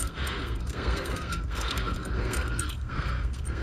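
Scattered small metallic clicks and rattles from a hook-removal tool working a hook lodged deep in a wels catfish's throat, over a low steady rumble.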